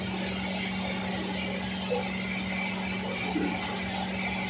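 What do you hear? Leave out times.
Steady low mechanical hum from running machinery.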